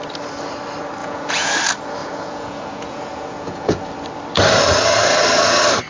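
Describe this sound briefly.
Cordless drill running a hole saw through exterior lap siding, cutting out from a pilot hole drilled from the inside. It runs in four bursts of steady whine with short pauses between them.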